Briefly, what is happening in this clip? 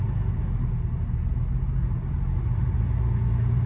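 London bus engine running with a steady low drone.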